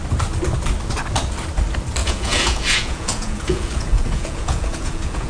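Students typing on laptop keyboards: scattered key clicks over a low rumble, with a short rustle about two and a half seconds in.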